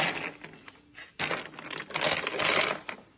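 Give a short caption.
Raw cashew nuts rattling in the hopper of a moisture meter as it is shaken and tipped, in two dense clattering spells.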